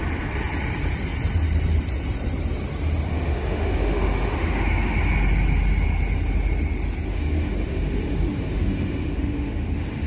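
GWR Class 800 Hitachi bi-mode train passing close by: a steady deep rumble of wheels on rail with faint high tones above it. It is loudest midway and eases as the last vehicle goes by near the end.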